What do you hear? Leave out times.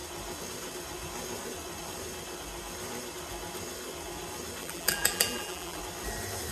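KitchenAid Classic stand mixer running steadily.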